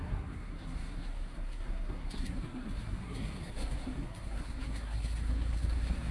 Deyang Rd., Jiaoxi Township - Trains traveling through
Traffic Sound, In the railway level crossing, Trains traveling through
Sony PCM D50+ Soundman OKM II